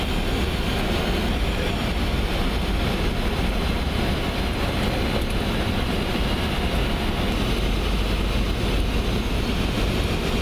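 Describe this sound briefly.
Steady cockpit noise of a KC-135 Stratotanker in flight: an even, deep rumble of engines and rushing air, with faint high whines running through it.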